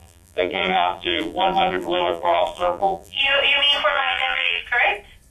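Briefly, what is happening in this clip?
Speech heard over a telephone line: a recorded phone call, the voices thin, with the top end cut off.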